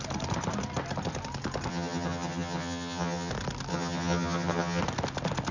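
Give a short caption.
Many paintball markers firing at once in rapid, overlapping streams, a dense unbroken popping of shots across the field.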